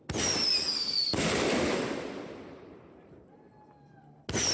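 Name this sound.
fireworks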